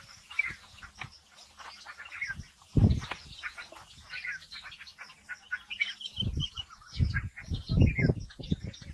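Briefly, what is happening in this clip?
Ducklings peeping: many short peeps, each falling in pitch, with scattered dull thumps among them.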